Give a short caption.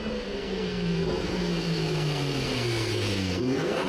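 A Mercedes Formula 1 car's 1.6-litre V6 turbo hybrid engine revving during donuts. Its note first slides down in pitch.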